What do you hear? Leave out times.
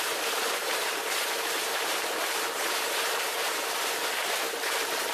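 Surf washing on a sandy beach as a steady hiss.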